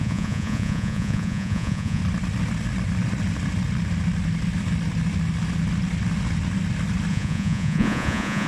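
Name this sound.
dragster engine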